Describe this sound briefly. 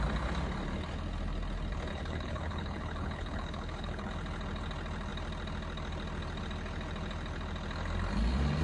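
Cat 345B L excavator's diesel engine running with the engine hood open.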